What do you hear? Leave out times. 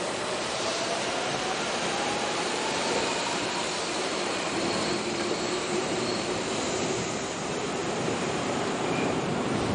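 A Hanshin 'Jet Car' commuter electric train running and accelerating, with a steady rush of wheel and rail noise.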